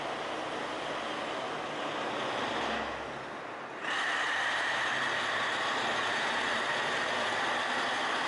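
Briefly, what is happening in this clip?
Two-car KiHa 40 diesel railcar set pulling out and running past under power, a steady mechanical rumble and rattle of engines and running gear.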